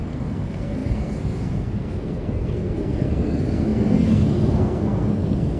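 Street traffic: a motor vehicle passes close by, its rumble swelling to its loudest about four seconds in and then easing off.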